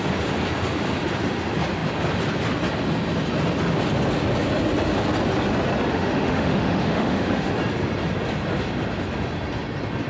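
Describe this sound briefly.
Kansas City Southern diesel freight train sounding its chime horn.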